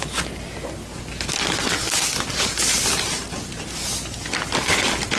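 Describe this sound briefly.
Thin plastic zip-top bag crinkling as a hand rummages inside it, in irregular bursts of rustling.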